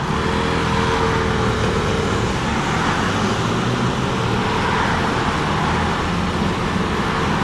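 Motor scooter riding along a road, its engine running at a steady pitch under a constant rush of wind and road noise.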